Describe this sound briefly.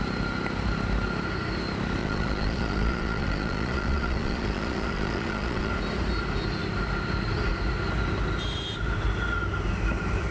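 A motorcycle rides through city traffic, its engine running steadily.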